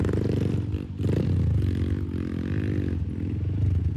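Trail (dirt) bike engine running and being revved, its pitch rising and falling with several blips of the throttle.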